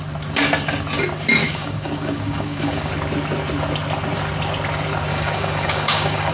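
Mutton pieces in oil and their cooking water starting to bubble and sizzle in a non-stick wok on a freshly lit gas flame, a steady soft simmer. Two sharp knocks against the pan about a half and one and a half seconds in, and a few lighter ticks near the end.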